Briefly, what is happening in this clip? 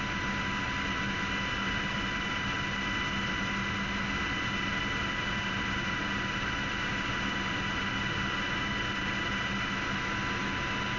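Helicopter in flight, heard from inside the cockpit: a steady rumble with a high whine held on one pitch, unchanging throughout.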